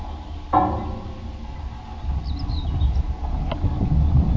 Nida, Lithuania, pole at airport
abandoned Nida airport. a pole of broken wind direction meter. the recording is a mix from contact and omni microphones
May 2018